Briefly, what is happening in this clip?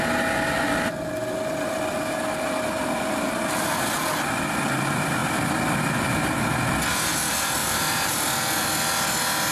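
Steel sword blade held against a spinning abrasive grinding wheel, a steady rasping grind during finish grinding. The grinding sound changes abruptly several times.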